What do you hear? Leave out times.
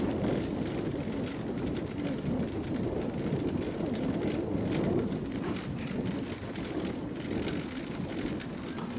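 Bicycle rolling over a brick-paved street, heard from a camera mounted on the bike: a steady rumble of the tyres on the pavers with small rattles from the bike.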